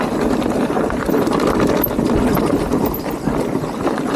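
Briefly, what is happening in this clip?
Electric mountain bike riding a dirt trail: tyres rolling and the bike rattling and knocking over roots and bumps, with many sharp knocks.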